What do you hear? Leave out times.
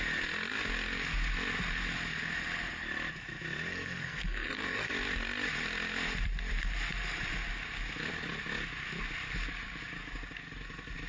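Honda CRF450R's single-cylinder four-stroke engine running under hard riding, its revs rising and falling again and again through corners and straights, heard from a helmet camera.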